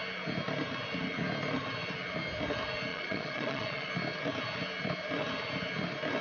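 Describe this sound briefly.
Electric hand mixer running steadily at one speed, its beaters whisking thick chocolate sponge-cake batter, with a few faint ticks scattered through.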